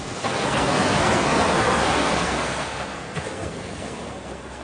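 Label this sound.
ocean waves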